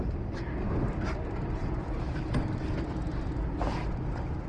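Charter fishing boat's engine running steadily, a continuous low drone, with a few short knocks on board.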